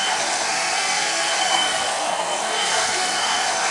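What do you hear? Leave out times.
Plavogue one-step hair dryer brush running continuously as it blows hot air through the hair, a steady blowing noise with a thin high whine; the level dips briefly a few times.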